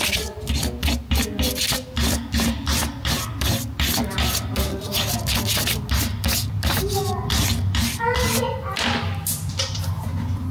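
Crayon scrubbed back and forth over paper laid on a raised emblem, making a crayon rubbing: a quick, continuous run of short scratchy strokes, with one sharper stroke about eight and a half seconds in.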